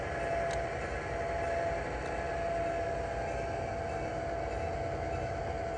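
HO scale model train running, a steady mechanical hum with a steady whine over it and a single click about half a second in.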